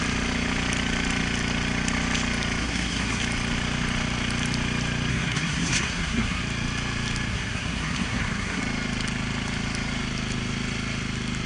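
Suzuki King Quad 750 ATV's single-cylinder engine running steadily as the tracked quad rides along a snowy trail, its pitch dipping slightly about halfway through. Scattered faint clicks ride over it.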